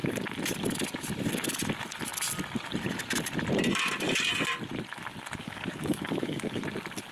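Kitchen knives slicing raw potatoes in the hand, a rapid irregular run of crisp cuts, with the slices dropping into a pot of wet meat sauce.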